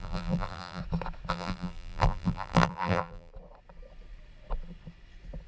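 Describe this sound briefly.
Paddle strokes and water slapping against a stand-up paddleboard.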